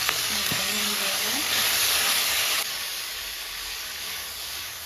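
Onion and capsicum frying in sauce in a hot wok: a steady sizzling hiss that drops to a quieter sizzle a little under three seconds in.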